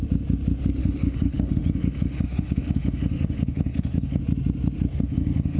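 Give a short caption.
Ducati Monster's L-twin engine.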